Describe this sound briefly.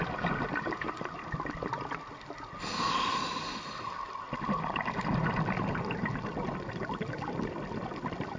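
Scuba diver breathing through a regulator, heard underwater.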